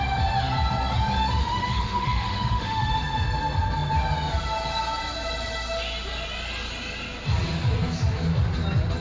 Yi 1st Rd., 基隆市仁愛區 - Traditional and modern variety shows
Festivals, Walking on the road, Traditional and modern variety shows, Keelung Mid.Summer Ghost Festival